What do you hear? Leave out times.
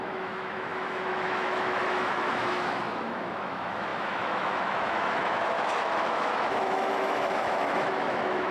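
Freeway traffic.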